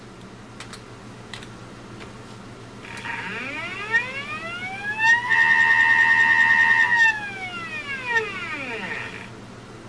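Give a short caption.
Stepper motor of a homemade coil winder spinning its drill-chuck spindle.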